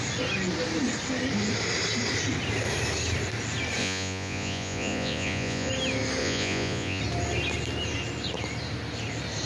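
Outdoor ambience with birds chirping: many short, varied calls over a steady low hum, and one brief click about eight and a half seconds in.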